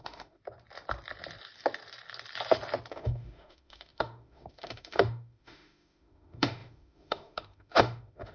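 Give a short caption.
Dried gold-painted relief pieces being peeled and cracked off a stretched canvas: irregular crackling and tearing in several stretches, among scattered knocks and thuds.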